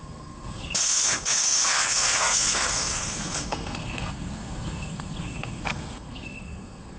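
Sudden loud hiss of high-pressure air vented through the fill hose's bleed valve, about half a second in, fading away over some three seconds: the trapped pressure in the fill line is let off after filling the PCP rifle to 230 bar. A few light clicks follow as the Foster quick-disconnect fitting is worked off the fill port.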